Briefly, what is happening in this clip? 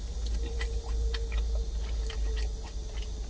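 A person chewing food, with scattered light clicks of wooden chopsticks against a stainless steel container, over a steady low hum.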